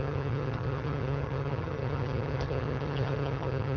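A few light, irregular clicks of computer keyboard keys being pressed, over a steady low hum.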